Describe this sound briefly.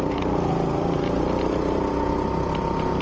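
Go-kart's small engine running steadily under throttle, heard from on board the kart.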